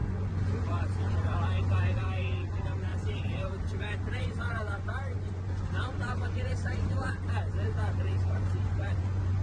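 A man talking in Portuguese over the steady low drone of a truck's engine, heard inside the cab.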